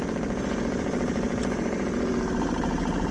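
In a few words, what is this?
boat engine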